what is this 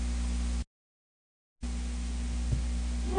viola multisample 1 CEG 4 octaves no EQ
i am playing on a viola softly on C E and G across 4 octaves without applying EQ recorded with a dynamic microphone in my room with a computer using my hands to play the instrument
bow, strings, viola